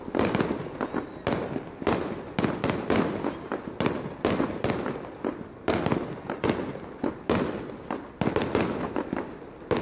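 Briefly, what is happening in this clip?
Fireworks display.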